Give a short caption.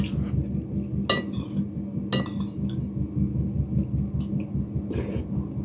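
Cutlery clinking against a dish while eating.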